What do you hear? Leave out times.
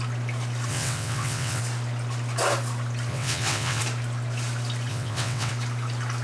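Water dripping and trickling inside a paludarium: scattered drops.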